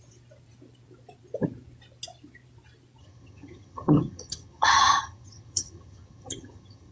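Close-miked mouth sounds of a person drinking from a glass mug: small wet clicks and sips, a thud about three and a half seconds in as the mug comes down on the wooden board, then a short breathy exhale.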